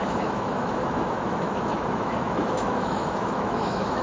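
Steady running noise of a commuter train heard from inside the carriage: the even rumble of the car and its wheels on the rails.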